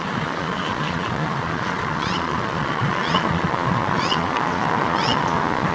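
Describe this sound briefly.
Bald eagle eaglets peeping as the adults feed them.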